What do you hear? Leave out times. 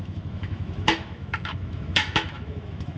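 Metal serving spoon knocking against the rim of a large metal biryani pot as rice is scooped and served.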